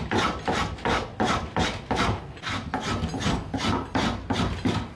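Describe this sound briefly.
Hand plane shaving the corner of a cambará wood table leg in quick back-and-forth strokes, cutting a chamfer.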